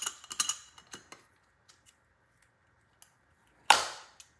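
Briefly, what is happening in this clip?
The back half of an underwater camera housing being seated and its metal clamp latches closed by hand: handling and scraping, a run of clicks and knocks.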